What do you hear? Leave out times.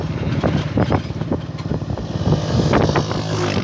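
Vehicle engine running while driving over a rough dirt track, with frequent knocks and rattles from the bumps and wind on the microphone.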